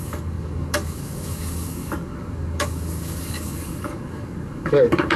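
Steel edge of a shashka saber drawn along an oiled 600-grit whetstone in one-direction sharpening strokes: three scraping passes, each about a second long and opening with a light click as the blade meets the stone, with short pauses between.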